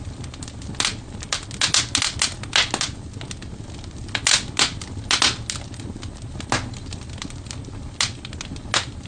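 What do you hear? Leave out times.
Wood fire crackling in a fireplace.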